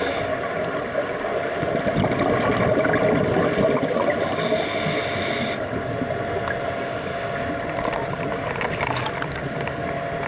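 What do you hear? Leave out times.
Scuba regulator breathing heard underwater through the camera housing: a short hiss on each inhale.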